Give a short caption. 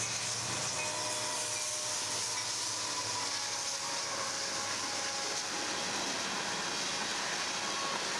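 Grade-crossing warning bell ringing steadily as a Union Pacific freight train approaches.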